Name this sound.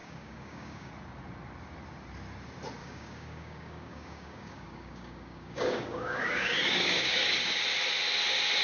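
radial arm saw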